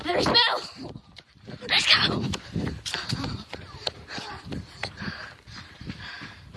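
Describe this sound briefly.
A child running with a phone in hand: quick footfalls and knocks from the jostled phone.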